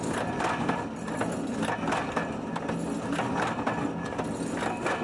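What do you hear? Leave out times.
Sheet-steel workshop machinery: a shear cutting steel sheet with a steady running noise.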